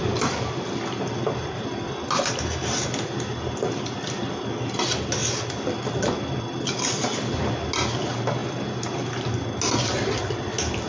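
Metal spatula scraping and knocking against a stainless-steel kadai as chicken in thick masala paste is stirred and turned, with a few sharp clanks against the pan. This is the slow low-flame sauté (kasha) of chicken in spice paste.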